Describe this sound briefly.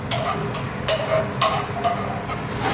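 Commercial kitchen gas burner running with a steady roar, with a few light metal clinks of pan and utensils.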